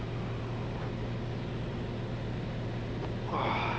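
Cessna 210 Centurion's six-cylinder piston engine and propeller droning steadily, heard inside the cabin, with a short burst of higher sound about three and a half seconds in.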